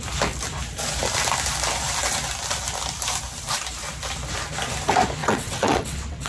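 Plastic mailer bag crinkling as it is handled and tipped out, then three quick knocks as small cosmetics boxes drop onto the table.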